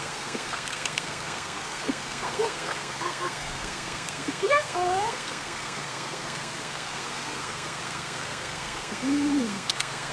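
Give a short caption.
Shallow rocky stream flowing steadily over stones, with short snatches of voices now and then.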